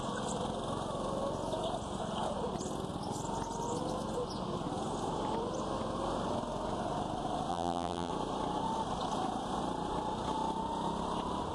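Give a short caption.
Go-kart engines running hard on a kart track, the revs rising and falling repeatedly as the karts speed up and slow for the bends.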